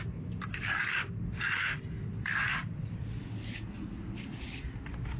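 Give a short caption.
Scraping on a rough concrete surface: a series of short gritty strokes.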